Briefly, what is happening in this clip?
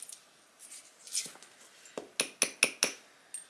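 Antler billet striking the edge of a stone biface disc in flintknapping, knocking off thinning flakes: sharp, irregular strikes, some single and loud, others in quick runs of small ticks, with pauses between.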